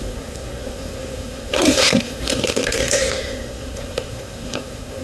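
Slime being squeezed and pressed by hand: a faint run of crackling, clicky squelches about two seconds in, lasting about a second and a half.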